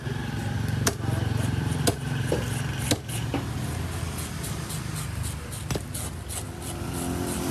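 Heavy cleaver chopping through a milkfish into a wooden chopping block: four sharp chops about a second apart, then one more about five and a half seconds in. Under the chops runs a steady low engine hum that grows a little near the end.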